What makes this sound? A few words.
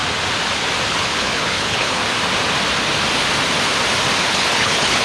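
rushing water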